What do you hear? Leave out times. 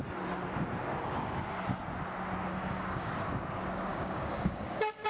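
Lorry air horns blowing as a convoy of trucks passes.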